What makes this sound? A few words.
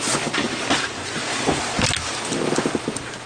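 sewing machine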